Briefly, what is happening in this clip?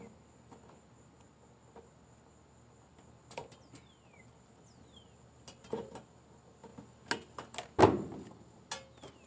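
Hands working wires and a bracket into a Craftsman lawn tractor's plastic hood: scattered small clicks, rattles and scrapes, with a handful of louder knocks.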